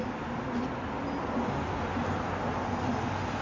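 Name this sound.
vehicle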